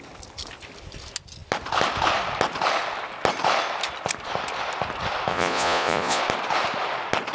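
Pistol shots fired at steel plate targets: well over a dozen sharp cracks at irregular spacing, often only a fraction of a second apart, starting about one and a half seconds in, over a steady hiss.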